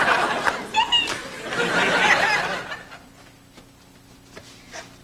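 Sitcom audience laughter, many voices at once, swelling after a punchline and dying away about two and a half seconds in.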